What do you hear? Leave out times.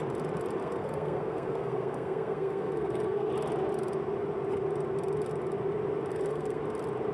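Steady engine drone and road noise inside the cabin of a car driving at a constant pace.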